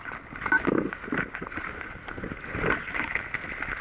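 A bag being shaken and tipped out, tumbling live yabbies onto dry dirt: fabric rustling with a scatter of light knocks and scrabbles. The sharpest knock comes about three-quarters of a second in, and another comes near three seconds.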